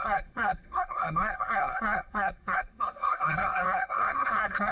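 A large flock of geese calling in flight, many short honks overlapping in a dense, unbroken chorus.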